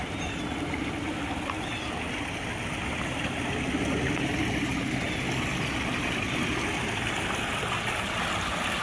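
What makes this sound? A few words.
waterfall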